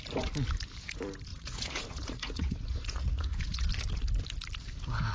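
Wet squelching and slapping of mud-covered catfish being handled by hand and put into a basin, a run of short sharp wet smacks and clicks.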